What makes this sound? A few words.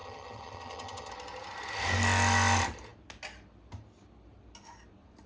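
sewing machine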